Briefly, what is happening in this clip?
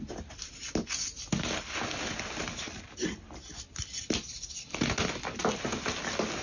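Thick blocks of powdery gym chalk crushed and crumbled by hand: an irregular run of soft crunches and sharp snaps, with loose powder sifting and pattering down.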